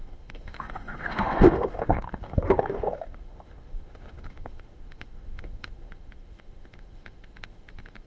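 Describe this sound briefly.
Muffled water sloshing and splashing heard through an underwater camera's waterproof housing.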